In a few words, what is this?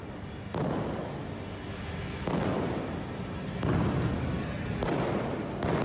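flame cannon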